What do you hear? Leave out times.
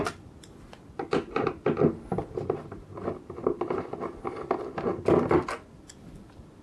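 Crosshead screwdriver backing out the screws of the AM4 mounting brackets on a motherboard: irregular small clicks and short scraping bouts as the bit turns in the screw heads, with a few brief pauses between screws.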